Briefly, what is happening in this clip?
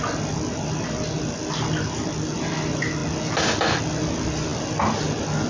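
Wooden spoon stirring stew in a stainless steel pot, with five sharp knocks of the spoon against the pot.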